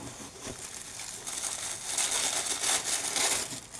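Gift packaging crinkling and rustling as it is handled, with louder bursts about two and three seconds in.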